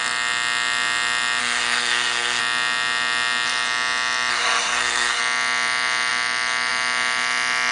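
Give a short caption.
AC TIG welding arc buzzing steadily at high current, about 275 amps with the pedal at full throttle, while filling an exhaust-port stud hole in an aluminium Harley-Davidson Twin Cam cylinder head.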